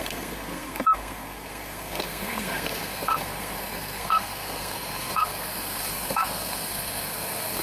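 Honda Pilot instrument-cluster chime with the engine off: one loud short beep about a second in, then four more beeps about a second apart. Each beep confirms a step of the traction-mode selector through the Normal, Snow, Mud and Sand settings.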